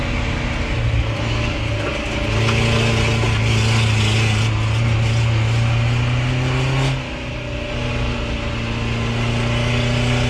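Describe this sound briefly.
Engine of an off-road 4x4 heard from inside the cabin while it drives along a rutted dirt track, with occasional hiss.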